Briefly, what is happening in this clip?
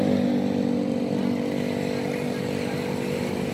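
Large coach's diesel engine running steadily, its pitch easing slightly down.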